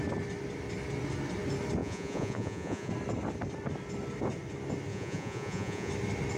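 Speedboat engine running steadily at speed, with wind and water rushing past the hull and short knocks here and there. The sound cuts out for a moment near the end.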